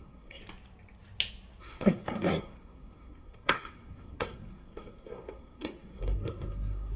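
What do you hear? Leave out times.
Scattered clicks and knocks of kitchen items and containers being handled.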